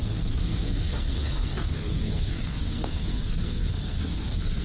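Outdoor ambience of summer trees: a steady, high-pitched drone of insects over a low, steady rumble of wind and distant traffic.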